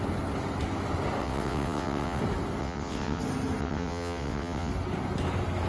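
Morbark 3400 XT horizontal grinder, driven by its Caterpillar C18 diesel engine, running under load as it grinds waste wood. A loud, steady engine drone with a dense noise of material going through the mill.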